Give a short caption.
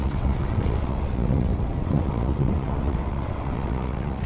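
Wind buffeting the microphone of a handlebar-mounted camera on a moving bicycle: a steady low rumble of rushing air, with a few faint ticks.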